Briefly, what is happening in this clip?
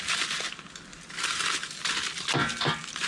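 Fish cooking over high heat in a metal bowl: scattered crackles and clicks.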